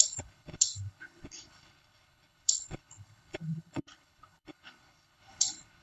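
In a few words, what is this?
clicks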